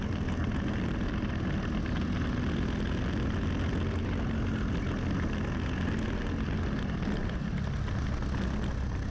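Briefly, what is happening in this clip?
Briggs & Stratton LO206 four-stroke single-cylinder kart engine running at race pace, heard onboard, its note rising and falling slightly with the throttle. A steady rush of wind noise runs under it.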